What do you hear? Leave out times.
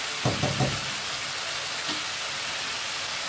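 Ground spice paste and onions sizzling steadily as they fry in oil and ghee in a nonstick pan, stirred with a plastic spatula.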